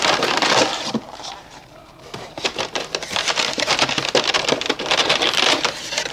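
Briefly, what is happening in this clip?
Thin plastic seed-starting trays and a cardboard box being handled: crinkling, rustling and light plastic clicks as stacked trays are pulled out and set down and the box flaps are worked.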